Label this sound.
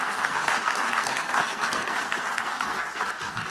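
applause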